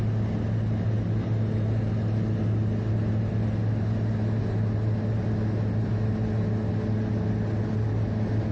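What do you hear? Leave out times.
Kitfox light aircraft's engine and propeller running steadily in level cruise, heard from inside the cockpit as a constant low drone with no change in pitch.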